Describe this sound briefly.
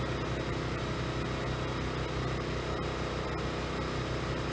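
Small firewood processor's engine running steadily.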